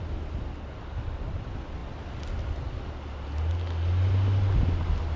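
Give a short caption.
Lifted Honda Passport's V6 engine running at low revs as the SUV crawls down a deeply rutted dirt trail.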